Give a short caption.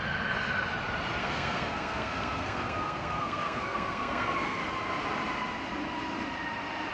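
Boeing 777's twin turbofan engines as the airliner rolls past on the runway: a rushing jet noise that builds up.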